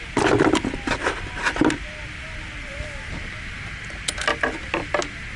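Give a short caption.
A freshly caught fish flapping inside a plastic bucket, slapping and knocking against the sides.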